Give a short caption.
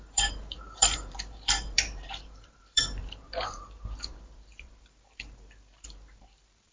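Seasoned chicken pieces being mixed by hand in a ceramic bowl.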